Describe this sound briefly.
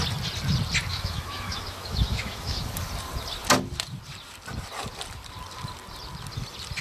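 Chef's knife cutting through boiled pig's trotter (jokbal) and knocking on a wooden cutting board: irregular dull knocks.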